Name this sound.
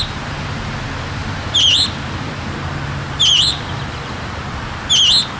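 scarlet tanager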